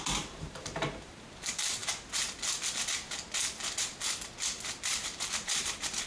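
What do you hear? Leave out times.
Rapid clicking and clacking of a Cubicle Wuque M 4x4 speedcube being turned fast, in dense bursts.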